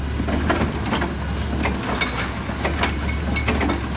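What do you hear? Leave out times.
Automated side-loader garbage truck with a natural-gas engine working at the curb.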